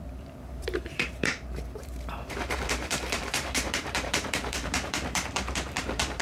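Two sharp clicks just over a second in. Then a plastic shaker cup with a pink drink inside is shaken hard, knocking rapidly and evenly at about six strokes a second to mix the drink.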